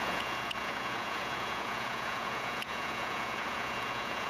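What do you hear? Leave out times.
Fire engine's diesel running steadily while it drives its rear-mounted fire pump to supply the laid-out hose lines.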